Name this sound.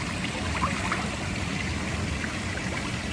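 pool water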